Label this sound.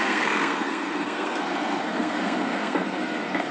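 toy tractor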